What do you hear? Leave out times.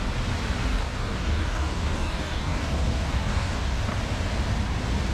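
Okere Falls waterfall and rapids rushing steadily, an even, unbroken water noise with a strong low rumble.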